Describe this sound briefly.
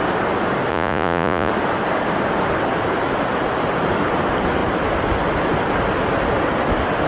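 Shallow river rushing over rocks and riffles: a steady, even rush of flowing water.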